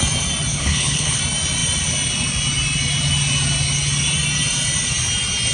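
Air Hogs Axis 200 toy quadcopter hovering, its small electric motors and propellers giving a steady high-pitched whine.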